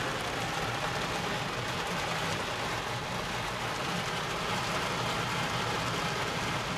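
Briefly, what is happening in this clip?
Steady rain pouring down.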